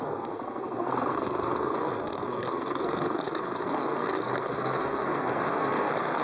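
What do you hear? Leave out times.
Wind rushing over the microphone of a camera mounted on a moving Yamaha WR250X motorcycle.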